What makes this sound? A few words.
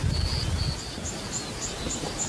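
insects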